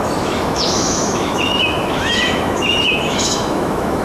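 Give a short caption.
American robin singing.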